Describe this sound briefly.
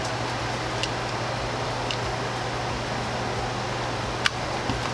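Steady mechanical room hum, with a few light clicks of plastic 2x2 cube pieces being fitted together.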